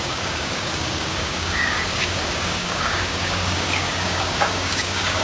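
Pool water splashing and lapping as people swim, with a low steady hum underneath.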